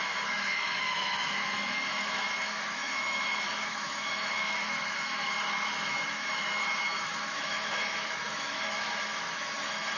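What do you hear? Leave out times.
Vertical slow juicer running steadily as it presses pineapple chunks, a continuous even motor hum.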